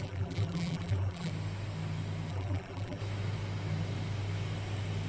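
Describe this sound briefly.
Steady low mechanical hum in the room, unchanging throughout.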